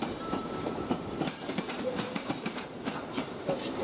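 RegioJet passenger coaches rolling past, their wheels clattering over the rail joints and switches in a quick, uneven run of clicks over a steady rumble.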